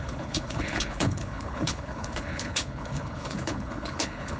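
Fishing boat deck with a steady low rumble from the idling outboard engines and the wind, broken by irregular sharp knocks and clicks of gear against the deck and gunwale.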